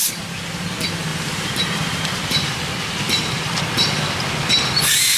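Pressure-washer foam sprayer hissing in two bursts, a short one at the start and a longer one from about four and a half seconds in. Between the bursts a steady low hum runs, with light regular ticks.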